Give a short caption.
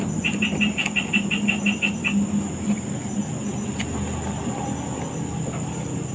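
Close-up eating sounds of boiled okra and rice eaten by hand: chewing and mouth clicks. Crickets trill steadily in the background.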